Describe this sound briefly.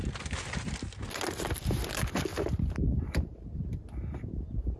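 Rustling, scraping and knocking as a car-camping levelling mat is handled and fitted onto a rear car seat.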